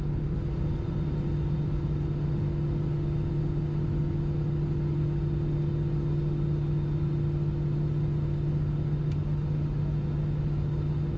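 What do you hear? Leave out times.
Airbus A319's jet engines idling on the ground, heard inside the cabin over the wing: a steady drone with two strong low hums that hold the same pitch throughout.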